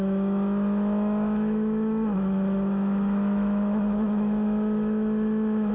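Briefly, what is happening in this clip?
Van Diemen F2000 open-wheel race car's four-cylinder engine at racing speed, heard from the cockpit.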